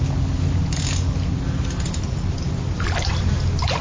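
Fishing reel being cranked and clicking as a hooked fish is played from a kayak, over a steady low rumble. Near the end the fish splashes at the surface.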